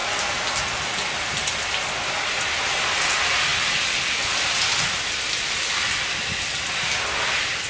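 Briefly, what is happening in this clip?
Water spraying from an overhead nozzle and pattering steadily like rain on the hood and shell of a Therm-a-Rest Honcho Poncho.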